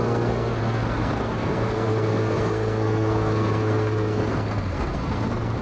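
Honda CBR1100XX Blackbird's inline-four engine running steadily while the motorcycle cruises on the road, with a constant rushing noise underneath. Its note shifts a little about half a second in and again about four and a half seconds in.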